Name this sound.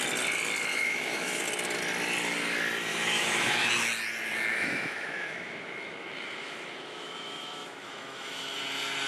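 motorcycle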